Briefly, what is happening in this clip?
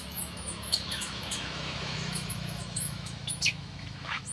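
A string of short, very high-pitched animal chirps and squeaks, some sliding up or down in pitch, over a low steady hum.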